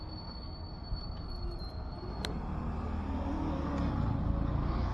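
Urban street noise: a steady high-pitched squeal, a sharp click about two and a half seconds in, then a low rumble that swells and grows louder near the end, as a heavy vehicle or train passes close by.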